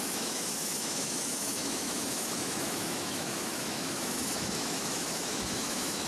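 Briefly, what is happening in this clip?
Steady, even rushing of the Tegenungan Waterfall, with no breaks or changes.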